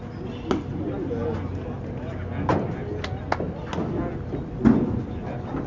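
A baseball pitch arriving at the plate with one sharp pop under a second in, followed by people's voices calling out and several more short, sharp knocks or claps.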